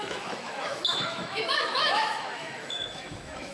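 A basketball bouncing on a gym's wooden floor during a youth game, with players and spectators shouting in the echoing hall. Two short high squeaks come through, one about a second in and a shorter one near the end.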